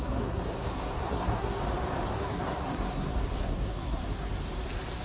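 Steady low rumble and hiss of outdoor background noise, with a few faint, short high chirps about two and a half and three and a half seconds in.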